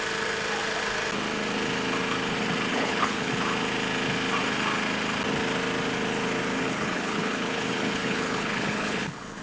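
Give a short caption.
Steady mechanical hum made of several held tones, like an engine running at idle.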